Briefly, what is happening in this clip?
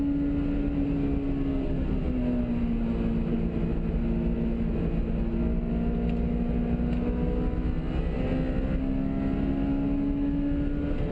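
Car engine at track speed, heard from inside the cabin over road and wind noise; the engine note slowly rises and falls through the corners.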